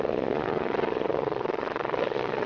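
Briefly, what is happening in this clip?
Sikorsky S-76C+ helicopter flying in toward the listener, its rotor beat and twin turboshaft engines growing steadily louder as it comes close overhead.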